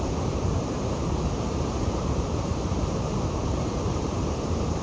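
Steady, deep rushing noise of the Niagara River's whitewater rapids and falls, unbroken throughout.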